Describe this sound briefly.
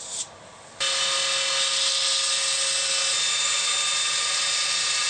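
Belt grinder running with a knife handle piece pressed against the abrasive belt: a steady, high grinding hiss with a few held tones, starting and stopping abruptly.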